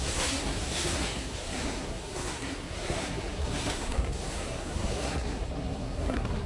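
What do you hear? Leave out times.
Diesel freight train rolling past at close range.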